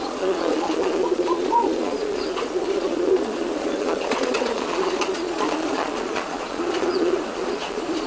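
Domestic pigeons cooing steadily together in their loft, with a few sharp clicks about halfway through.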